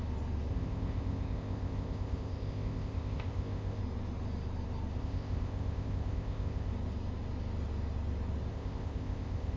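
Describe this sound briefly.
Mitsubishi Fuso Aero Star bus's 6M70 turbocharged straight-six diesel idling steadily while the bus stands in traffic, heard from inside the cabin at the front.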